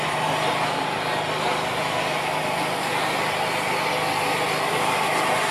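Battle of Britain class steam locomotive 34081 running slowly tender-first, a steady mechanical rumble over a low, constant hum, growing slightly louder toward the end.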